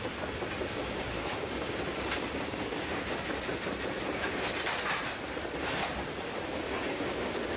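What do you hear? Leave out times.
Freight train rolling steadily along the rails.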